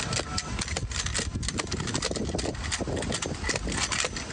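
Long-handled hand seam roller pressing peel-and-stick base flashing membrane into a chimney corner, with irregular light clicks, over a steady low rumble.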